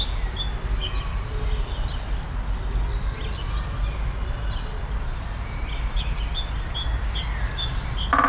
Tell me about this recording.
Großer Buntspecht, great spotted woodpecker (Dendrocopos major). I've heard quite a few this morning, but this one was special. He has choosen a nesting box for bats, high above in a tree, as a resonance box for his drumming performance. That made his sound definitely the most impressive and loudest one among the other woodpeckers here. And it was successful, after a few minutes, a female bird showed up and they left the tree together. (SD702, DPA4060)